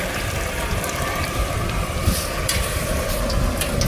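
Wind rumbling on the microphone outdoors, steady and low, with a couple of faint clicks a little over two seconds in.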